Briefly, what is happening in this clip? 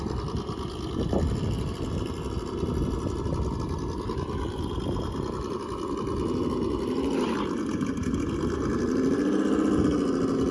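RC scale crawler truck's electric motor and geared drivetrain whining, the pitch rising and falling again and again as the throttle is worked while it climbs wooden ramps and steps. A few sharp knocks of tyres and chassis on the wooden planks stand out.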